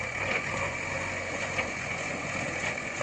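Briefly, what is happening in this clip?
Engine idling steadily, like a heavy vehicle.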